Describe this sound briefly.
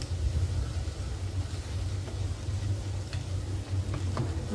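Meat pieces cooking in a little water in a pot on a gas hob: a steady low rumble with a faint sizzle. A few light taps come from hands working sambusa dough on a wooden board.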